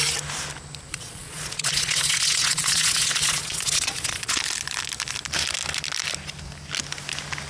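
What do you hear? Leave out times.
Hands crinkling and tearing the packaging of a paper instant-food cup and ripping open foil seasoning sachets.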